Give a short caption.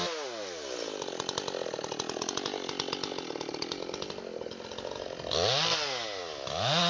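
Two-stroke chainsaw cutting into a casuarina trunk.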